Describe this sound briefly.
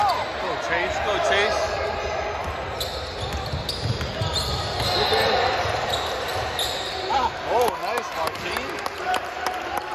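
Basketball game sounds in a gymnasium: a ball bouncing on the hardwood court, sneakers squeaking in short chirps, and voices from players and spectators, all echoing in the large hall.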